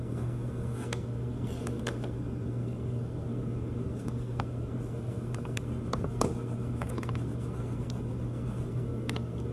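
Steady low room hum, with scattered light clicks and taps as wet gauze pads are picked from plastic containers and rubbed along a foam pool-noodle model.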